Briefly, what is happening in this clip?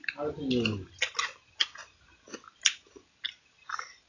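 Eating by hand: scattered soft clicks and wet smacks of fingers working rice and curry on a steel plate, mixed with chewing.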